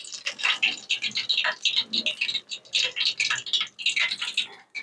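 Hot oil crackling and spitting around nems (spring rolls) deep-frying in a pot, in dense, irregular quick crackles.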